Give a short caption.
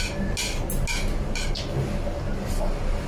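Close eating sounds.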